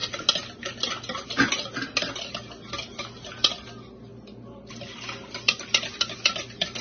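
Wire balloon whisk beating liquid ingredients in a mixing bowl: quick, rapid clicks and scrapes of the wires against the bowl. The whisking lets up briefly about four seconds in, then starts again.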